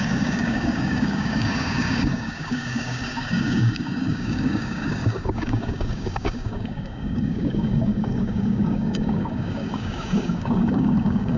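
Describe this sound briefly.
Underwater sound picked up through a dive camera's housing.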